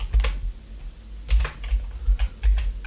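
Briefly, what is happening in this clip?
Typing on a computer keyboard.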